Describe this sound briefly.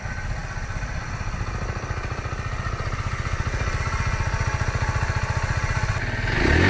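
Kawasaki Z125 PRO's 124 cc single-cylinder engine idling steadily.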